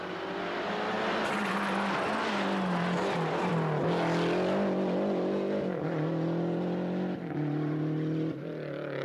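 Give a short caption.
Lancia Delta Integrale Group A rally cars, each with a turbocharged four-cylinder engine, revving hard and rising and falling in pitch through gear changes. Several cars are heard one after another, with abrupt breaks between them.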